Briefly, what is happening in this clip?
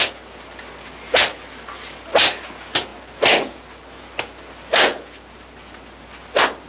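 A schoolmaster's cane striking boys' hands.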